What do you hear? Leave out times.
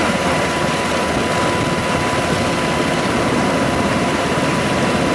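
AH-64 Apache helicopter's turbine engines running steadily: a constant whine over a broad rushing noise.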